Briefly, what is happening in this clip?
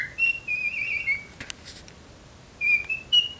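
Pet grey cockatiel singing: phrases of clear whistled notes and pitch glides, with a few rapid warbled trills, broken by short pauses between phrases.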